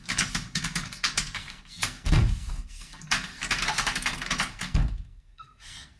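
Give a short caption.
A locked apartment door being shaken and pushed against its frame: a fast run of rattling knocks.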